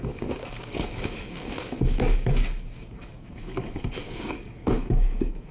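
Plastic wrap crinkling and cardboard rustling as a sealed trading-card hobby box is unwrapped and opened, with several sharp taps and clicks of the cardboard.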